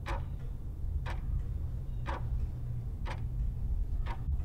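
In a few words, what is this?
clock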